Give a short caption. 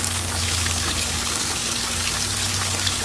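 Rain falling steadily on a garden pond, pattering on the water surface, mixed with water trickling from a terracotta urn's spout into the pond. A faint steady low hum runs underneath.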